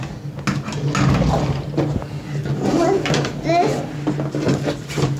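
A few sharp knocks and clicks of a small wooden treasure chest being set down and handled on a wooden table, with short voice sounds from a child in between.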